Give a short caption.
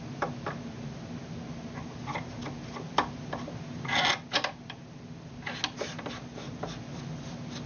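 Metal rifle parts and tools handled while a Geissele SMR rail is installed: scattered clicks and light metallic clinks.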